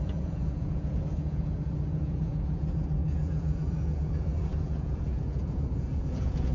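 Coach bus driving, heard from inside the passenger cabin: a steady low rumble of engine and road noise with a faint hum.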